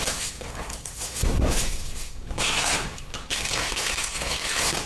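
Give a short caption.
A cardboard trading card box being opened, and the foil-wrapped card packs inside crinkling as they are pulled out and handled, in irregular rustles.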